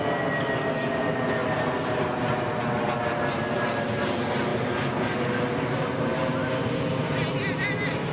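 A loud, steady engine drone whose tones sink slowly in pitch throughout, with voices calling over it.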